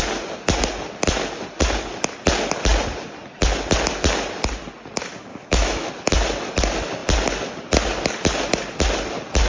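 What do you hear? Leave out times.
Aerial fireworks going off in rapid succession.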